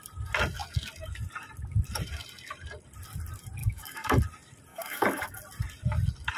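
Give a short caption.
Wet gill net being hauled by hand over the side of a boat, seawater dripping and splashing off the mesh, with scattered sharp drips.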